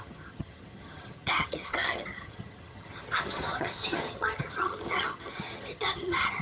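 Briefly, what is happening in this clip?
A child whispering in short breathy phrases, close to the microphone.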